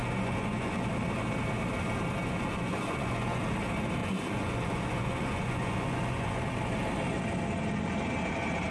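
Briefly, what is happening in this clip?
Light airplane's piston engine and propeller running at low power during the landing rollout, heard from inside the cockpit, with steady tyre and wind noise.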